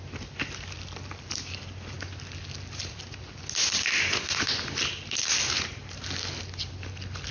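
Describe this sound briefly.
Hands squeezing slime and scraping it out of a container: scattered wet pops and squelches.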